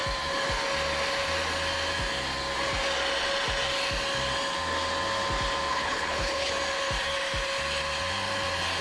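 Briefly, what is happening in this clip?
Electric heat gun switched on and blowing steadily: a constant fan whine over a rush of hot air, shrinking heat-shrink tubing onto a toroid coil.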